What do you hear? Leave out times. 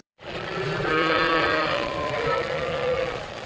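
Calves mooing in their pens, four or five long drawn-out calls with short quiet gaps between them, and a few faint knocks in the pauses.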